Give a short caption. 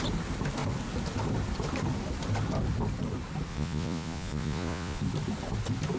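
Swan pedal boat's paddle wheel churning the water as it is pedalled, with many irregular splashes and clicks over a low rumble.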